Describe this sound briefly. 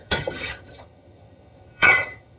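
Metal spatula scraping and knocking against a metal wok as cooked pork liver slices are scooped out of the water, in about six separate strokes.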